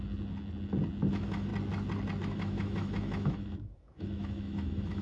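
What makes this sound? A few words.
sewing machine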